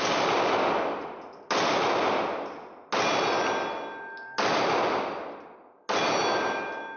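Ruger LC9s compact 9mm pistol firing five shots about one and a half seconds apart, each followed by a long ringing decay.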